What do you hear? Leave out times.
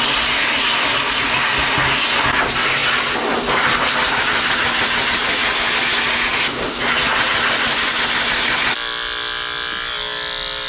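High-velocity pet dryer blowing a steady rush of air through its hose nozzle.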